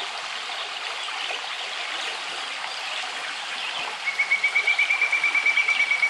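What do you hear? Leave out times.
Swift, shallow river water rushing and rippling past the bank, a steady rush.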